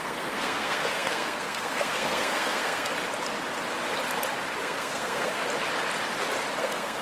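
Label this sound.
stream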